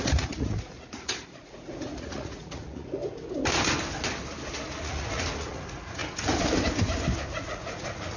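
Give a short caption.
Domestic pigeons cooing continuously in a group, a low wavering burble, with several short sharp knocks or flaps scattered through it.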